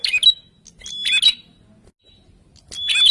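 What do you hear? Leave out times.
A caged prenjak kepala merah (red-headed prenjak) calling over and over in a loud, noisy run of sharp, hooked notes.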